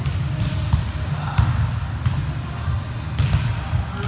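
Volleyballs being struck in a passing drill: several sharp slaps of the coach's hits and the player's forearm passes, roughly a second apart, ringing in a large gym, over a steady low rumble.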